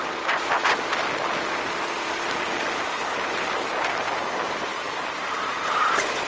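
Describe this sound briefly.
Go-kart running at race pace, heard onboard: a steady rush of wind and engine noise, with the engine's pitch rising and falling a few times.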